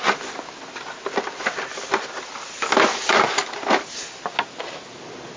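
Hands handling and turning a cardboard model-kit box: a string of light, irregular rubs and taps on the cardboard, loudest about two and a half seconds in and dying away near the end.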